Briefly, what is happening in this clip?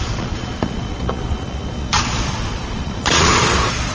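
Honor guards' rifle drill with M1 Garand rifles: a run of sharp clacks and slaps as hands strike the rifles.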